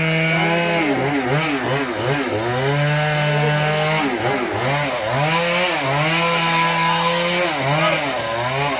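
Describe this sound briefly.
Two-stroke chainsaw running and cutting into a tree trunk, its engine pitch repeatedly dropping and rising as the chain bites and is eased off.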